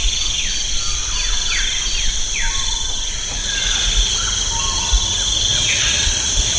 20181201 early morning
Early morning in summer. Forest birdsong, crickets and cicadas. South-eastern Queensland
bird, birds, birdsong, cicadas, field-recording, forest